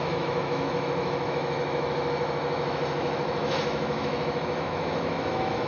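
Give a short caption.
Diesel railcar train running with a steady engine hum, heard from inside the carriage.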